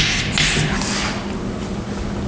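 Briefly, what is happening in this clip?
Chalk tapping and scratching on a blackboard as equations are written.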